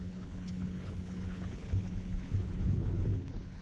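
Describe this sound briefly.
Wind rushing over the microphone of a skier heading downhill, with skis hissing over groomed snow.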